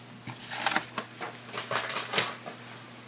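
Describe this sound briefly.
Soft rustling and a few light taps of paper being handled and pressed flat on a tabletop as a freshly glued flap is smoothed down.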